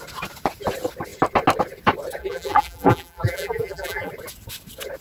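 Kitchen knife chopping boiled potato on a wooden cutting board: a quick series of sharp taps, about three to four a second, with two louder knocks a little past two and a half seconds in. Softer clatter follows as the cubes go into a glass bowl.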